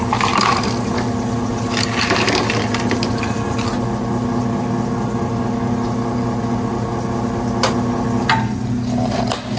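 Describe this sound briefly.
Espresso-bar work sounds over a constant low machine hum: ice clicking and clattering in plastic cups and a scoop.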